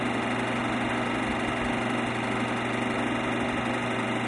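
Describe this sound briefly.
A steady mechanical hum with hiss, holding a few constant tones and never changing.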